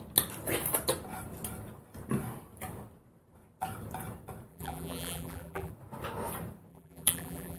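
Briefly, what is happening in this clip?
Eating rice and mutton curry by hand from a ceramic plate: fingers scraping and mixing food against the plate, with chewing and mouth sounds, in short irregular bursts.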